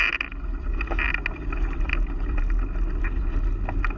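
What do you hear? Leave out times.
Wind rushing over the microphone of a camera riding on a moving bicycle, with deep rumble and tyre noise on a gravel trail, broken by sharp clicks and rattles.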